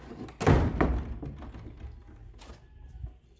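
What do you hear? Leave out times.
Thuds and scuffing on a tile floor as a puppy tugs a rubber flip-flop about.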